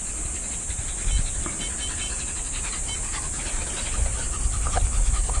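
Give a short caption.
A hunting dog panting close by, over a steady high hiss.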